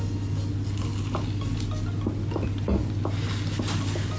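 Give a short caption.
Dishes and cutlery clinking and clattering as someone works in a kitchen.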